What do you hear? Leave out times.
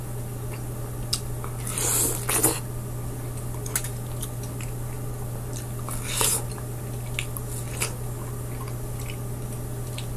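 Close-up biting and chewing of juicy slices of orange-fleshed melon.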